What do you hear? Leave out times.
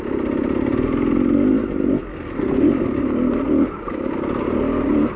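Beta enduro motorcycle engine revving under load as the bike climbs over wet rock.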